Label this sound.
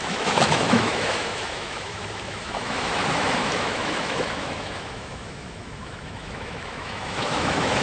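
sea waves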